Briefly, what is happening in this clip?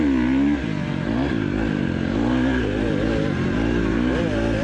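Motocross bike engine revving hard, its pitch climbing and dropping over and over as the throttle is opened and shut and the gears change through the corners and straights.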